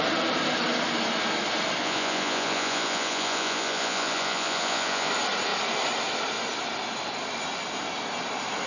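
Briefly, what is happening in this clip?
EP07 electric locomotive hauling a passenger train passes at speed.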